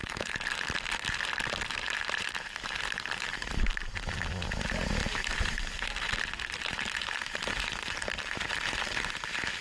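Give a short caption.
Heavy waterfall spray pelting the camera up close.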